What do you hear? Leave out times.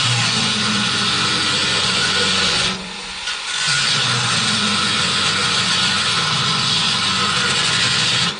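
Corded angle grinder with a quarter-inch cutting wheel cutting vent slits through the steel wall of a 55-gallon drum.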